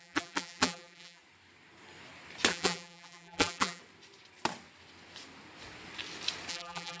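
Boxing-glove punches smacking against the trainer's raised hands: sharp smacks, several in quick one-two pairs, with lighter taps near the end.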